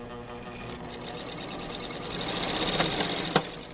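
Electric sewing machine running as it stitches fabric: a steady buzzing hum that grows louder over the first three seconds, with two sharp clicks about three seconds in, then fading out.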